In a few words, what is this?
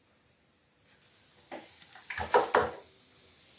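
wall scrubbing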